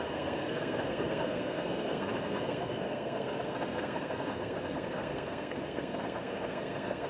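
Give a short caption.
Steady roar of breaking ocean surf and whitewater washing over shoreline rocks.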